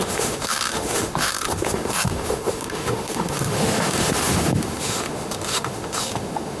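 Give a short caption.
Hand ratchet with an 8mm socket clicking in short rasping bursts on its back strokes as the blower motor's screws are loosened.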